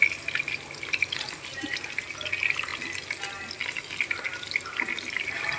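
Fish steaks frying in hot oil in a pan, a steady sizzle with scattered crackles and pops.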